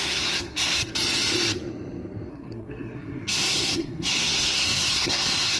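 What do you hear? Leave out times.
Aerosol cleaner can spraying in short hissing bursts.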